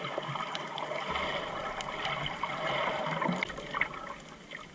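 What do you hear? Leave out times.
Water moving around a submerged GoPro camera's housing, heard underwater: a muffled, steady sloshing and trickling, dotted with many faint crackles.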